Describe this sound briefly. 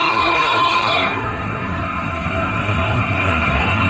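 Locomotive horn of an express train approaching at speed through a station without stopping.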